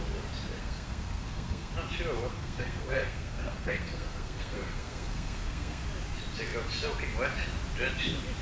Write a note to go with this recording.
the steve henshaw gold cup 2022 ... lightweight and 650 twins qualifying ... dpa 4060s clipped to bag to zoom f6 ...